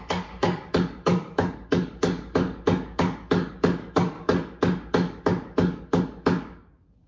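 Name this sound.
knocking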